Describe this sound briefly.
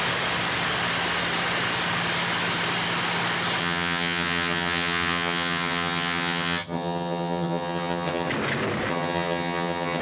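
P-51D Mustang's Packard Merlin V-12 engine running steadily in flight, heard inside the cockpit together with rushing air noise.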